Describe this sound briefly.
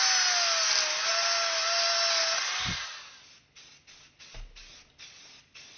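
Handheld rotary grinder with a carbide burr grinding a cast floor-jack frame piece held in a vise: a steady high whine whose pitch sags a little as the burr bites.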